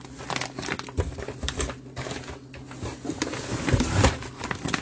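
Crinkling and rustling of plastic MRE meal pouches being handled and pulled out of a cardboard box, with a few soft knocks.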